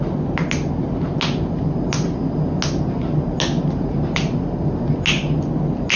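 Fingers snapping about ten times at a slow, fairly even pace, the last snaps the loudest.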